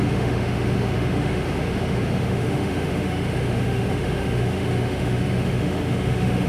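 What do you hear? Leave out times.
Diesel tractor engine running at a steady speed, heard from behind a tractor cab's window, with a low, even hum.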